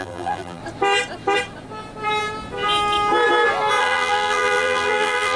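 Several car horns honking as applause after a punchline: two short toots, then more and more horns of different pitches joining in and held together for about four seconds.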